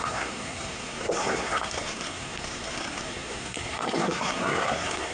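Kayak paddle strokes in calm creek water: the blade dipping and pulling, with splashes and drips at irregular intervals, busiest around four seconds in.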